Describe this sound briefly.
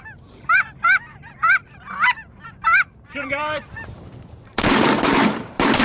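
Geese honking and clucking.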